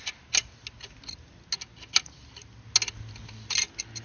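Scattered metallic clicks and clinks from an adjustable wrench knocking against the steel injector puller tool on the engine's cylinder head as it is fitted and turned to back out the loosened fuel injectors.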